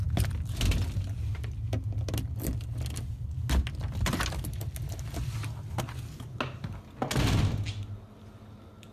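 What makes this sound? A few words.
keys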